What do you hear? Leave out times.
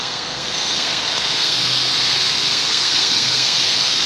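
Packing machine running.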